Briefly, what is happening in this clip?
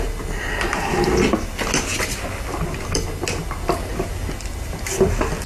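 Clinks, knocks and rustling of a Subaru STI intake manifold and its hoses being worked into place on the engine by hand.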